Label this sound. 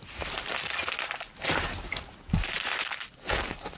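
slime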